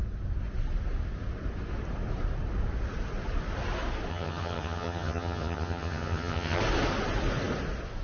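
Small waves lapping onto a sandy beach. One wash of surf swells in about halfway through, is loudest near the end, then fades. Wind rumbles on the microphone throughout.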